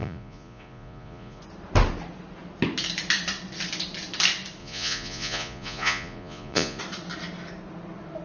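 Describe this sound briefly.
Kitchenware being handled.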